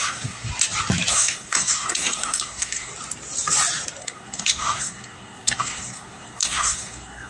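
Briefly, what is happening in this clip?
A hand squelching and sloshing a watery white mixture in a stainless steel bowl.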